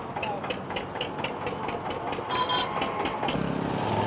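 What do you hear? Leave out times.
Road traffic, with motorcycle and scooter engines running and passing.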